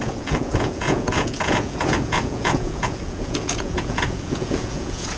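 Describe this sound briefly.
Sailboat sheet winch being worked as a sail is sheeted in during a tack, its pawls clicking in quick runs as the line is hauled around the drum.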